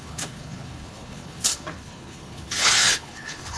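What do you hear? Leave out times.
A few faint, scattered clicks of small metal laptop screws being handled in a pile on a table.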